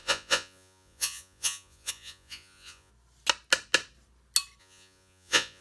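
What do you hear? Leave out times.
A spoon clinks and taps against a bowl in short clusters of sharp knocks while the last of a mayonnaise dressing is scraped out onto a salad.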